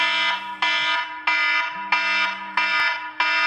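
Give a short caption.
iPhone alarm ringing.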